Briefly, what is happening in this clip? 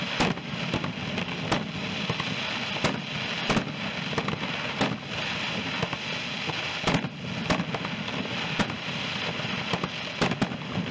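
Fireworks display.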